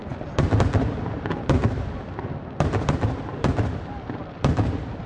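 Aerial firework shells bursting in quick succession: sharp bangs arriving in clusters of two or three about once a second, each followed by a short low rumble.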